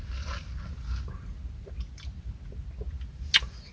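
Sipping a drink through a wide straw, then chewing strawberry popping boba with small wet clicks as the pearls burst, and one sharp mouth click near the end.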